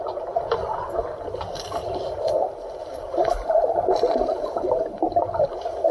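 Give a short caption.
Muffled underwater ambience through a camera's waterproof housing in shallow sea: a wavering wash of moving water, with scattered sharp clicks throughout.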